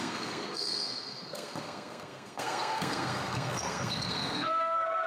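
Volleyball rally in an echoing sports hall: the ball is struck hard twice, about two and a half seconds apart, each hit ringing on in the hall, with short high squeaks of shoes on the court floor between them. Near the end a loud, steady, held pitched sound starts up.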